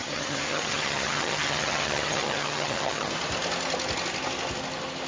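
UAZ four-wheel-drive vehicle driving through a shallow stream: its engine running under load, with steady splashing and rushing of water churned up by the wheels.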